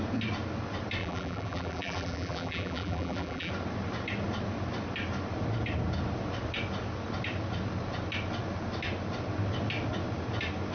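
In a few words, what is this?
ticking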